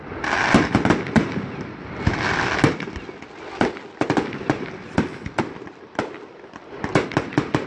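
Fireworks display: aerial shells bursting in a string of sharp bangs and pops, thickest about half a second in and again near the end.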